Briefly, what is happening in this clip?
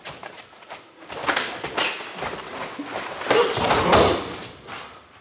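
Thumps and cloth rustling as a self-defence technique is worked on a partner.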